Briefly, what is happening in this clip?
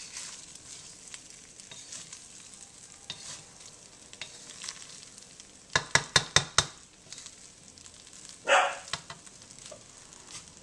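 Fried rice being stirred in a steel wok with a wooden spatula.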